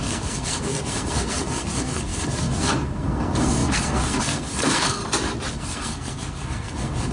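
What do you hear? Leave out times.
Hand file scraping along the metal dovetail of a quick-change sled runner rail in quick, even strokes.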